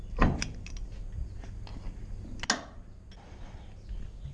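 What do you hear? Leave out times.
Sharp clicks and knocks of hands handling cable plugs and metal fittings at the back of a tractor and its implement, over a low steady rumble.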